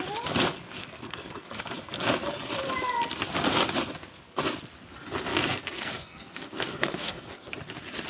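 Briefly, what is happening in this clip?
Woven plastic sacks rustling and crinkling as they are handled, with wet soil shifting and scraping inside, in irregular short rustles and scrapes.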